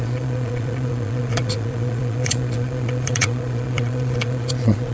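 A metal pick scraping and ticking as it catches in the grinder-gouged divots of an amplifier's transistor heatsink pads. It makes a series of irregular sharp clicks over a steady low electrical hum.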